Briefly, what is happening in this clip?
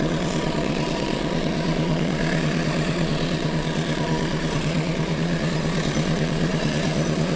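Diesel locomotive hauling loaded fuel tank wagons, its engine's steady drone slowly growing louder as the train approaches.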